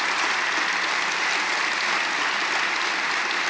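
A large seated crowd applauding steadily, an even wash of many hands clapping.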